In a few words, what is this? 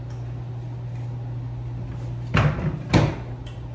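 knock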